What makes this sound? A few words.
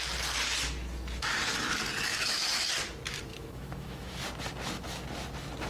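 scissors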